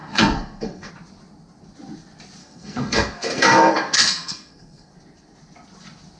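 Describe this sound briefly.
Steering rack being wiggled side to side and worked out of a 2010 Camaro SS's front end: bursts of metal clunks, knocks and scraping in three spells, with short pauses between.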